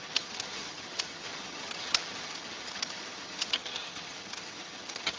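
Sliced mushrooms sizzling in oil in a stainless steel pan: a steady hiss with scattered sharp pops and crackles. In the second half a wooden spoon stirs them.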